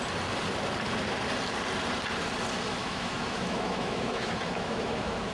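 Steady outdoor background noise of a residential street, a hiss of distant traffic and wind, with a few faint ticks.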